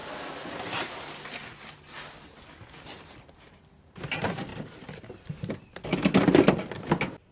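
Rustling of packing as bags and a cardboard box go into a car's boot, then, from about halfway, a busy clatter of knocks and rattles from goods being loaded in, drink cans among them.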